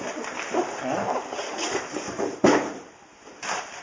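Plastic bag of wet-pack Arag-Alive aragonite sand being handled, crinkling and rustling, with one sharp crackle about two and a half seconds in.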